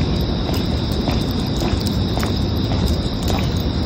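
A faint, steady high-pitched trilling of insects, with a few scattered faint clicks over a low background rumble.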